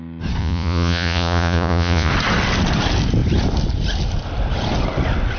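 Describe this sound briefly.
Heavy wind noise on the microphone over an Arrma Kraton 6S V4 RC monster truck with a brushless motor, driving on loose gravel.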